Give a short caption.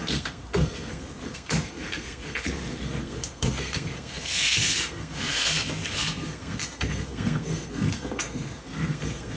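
A hand brayer rolled back and forth over a sheet of paper on a tabletop board.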